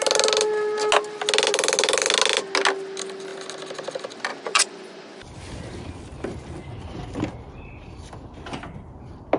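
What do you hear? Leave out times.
A car battery being worked into its tray and its hold-down clamp refitted: scattered clicks, knocks and scrapes of plastic and metal.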